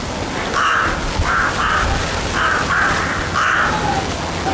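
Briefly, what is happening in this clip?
A flock of crows cawing.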